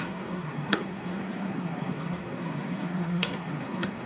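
A few sharp, light clicks as a small part is worked between the fingers, the first the loudest, over a steady low hum.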